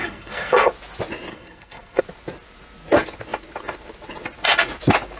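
Scattered light clicks, knocks and rustling of a battery charger's cable and plug being handled and pulled out.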